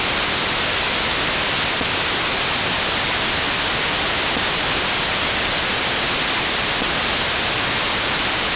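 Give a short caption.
Loud, steady white-noise hiss that never changes, with no other sound in it.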